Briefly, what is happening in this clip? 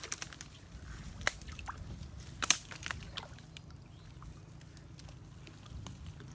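Water sloshing and splashing around a person's legs as she wades through a shallow stream, in uneven swells, with a few sharp clicks.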